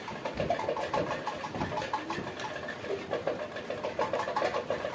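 Felt-tip pen scribbling fast on paper: quick runs of short squeaky strokes, several a second, with a brief pause past the middle.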